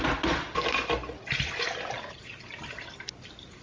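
Liquid being poured into a glass blender jar holding fruit and ice, with a few knocks and clinks in the first second. The pour dies away a little past halfway.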